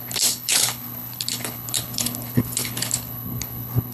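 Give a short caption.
Hands handling a plastic Magic Mixies Mixlings toy cauldron and its wrapping.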